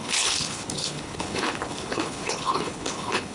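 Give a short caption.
Close-up chewing and biting of crispy fried chicken skin and adobo chicken gizzards and liver, with irregular sharp crunches throughout.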